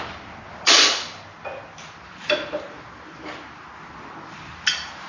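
Metal tools and parts clanking and knocking, a handful of sharp hits, some with a short ring. The loudest comes about half a second in.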